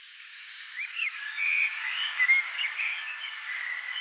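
Nature ambience fading in: many short, high chirping calls overlapping above a steady hiss, growing louder.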